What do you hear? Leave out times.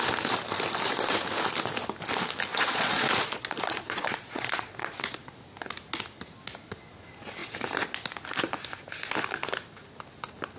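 Thin plastic crinkling and crumpling in uneven bursts as a black plastic mailer bag is torn open by hand and plastic-wrapped packs of wipes are pulled out and handled, with some tearing and short pauses.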